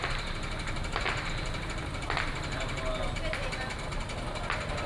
Firecrackers and fireworks, Many people gathered at the intersection, Matsu Pilgrimage Procession
Huwei Township, Yunlin County, Taiwan, 3 March 2017, 16:41